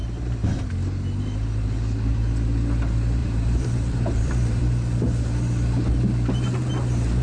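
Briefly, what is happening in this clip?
All-terrain vehicle's engine running steadily as it drives, heard from inside its cab as a loud low drone.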